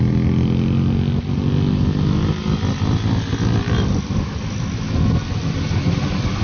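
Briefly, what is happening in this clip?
KTM Duke 200's single-cylinder engine running under way.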